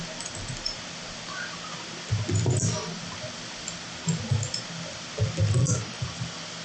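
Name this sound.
computer mouse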